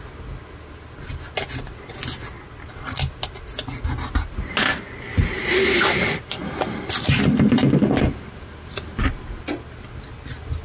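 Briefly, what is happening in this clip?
Blue painter's tape being handled by hand: quiet rustling, pressing and tearing of tape, with scattered small clicks and taps.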